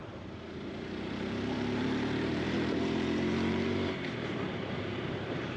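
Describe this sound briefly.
Honda Super Cub C125's single-cylinder four-stroke engine running under way. Its note rises in several steps and drops back between them as the bike accelerates and shifts up through the gears.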